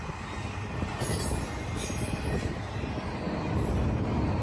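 Union Pacific double-stack intermodal container cars rolling past, with a steady rumble of steel wheels on the rails that grows a little louder near the end.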